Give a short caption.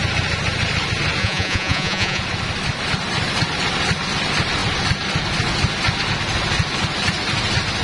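Log bandsaw mill running: a steady low machine hum under dense noise filled with fine crackling clicks.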